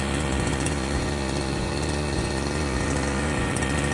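Petrol two-stroke brush cutter (Demon strimmer) idling steadily while lying on the ground, left running to warm up after starting.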